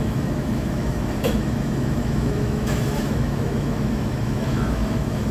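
Fast-food restaurant background noise: a steady low rumble, with a few short clatters about one and a half and three seconds in.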